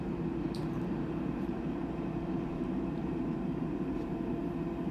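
Steady mechanical hum of a running appliance, with a couple of light clicks about a second in and near the end.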